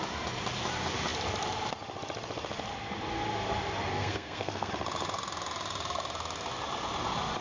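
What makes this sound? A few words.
airsoft gun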